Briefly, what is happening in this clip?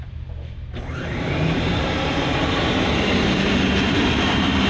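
Canister vacuum cleaner switched on.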